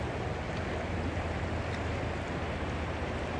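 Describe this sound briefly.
Steady rush of a shallow river running over riffles, an even noise with a low rumble underneath.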